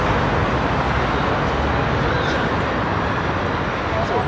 Mitte, Berlin, Deutschland - Berlin. Potsdamer Platz
Standort: Potsdamer Platz (historische Kreuzung Potsdamer Straße Ecke Ebertstraße). Blick Richtung Nord.
Kurzbeschreibung: Dichter Verkehr, Touristen, Kinder auf dem Schulausflug.
Field Recording für die Publikation von Gerhard Paul, Ralph Schock (Hg.) (2013): Sound des Jahrhunderts. Geräusche, Töne, Stimmen - 1889 bis heute (Buch, DVD). Bonn: Bundeszentrale für politische Bildung. ISBN: 978-3-8389-7096-7
Berlin, Germany, 26 April 2012, 10:30